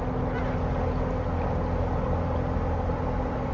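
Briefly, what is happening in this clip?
Steady low droning hum made of several held tones under a soft hiss.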